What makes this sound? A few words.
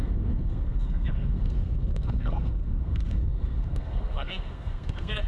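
soccer ball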